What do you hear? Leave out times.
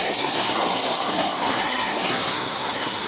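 Gas torch flame hissing steadily as it heats a metal egg for heat colouring.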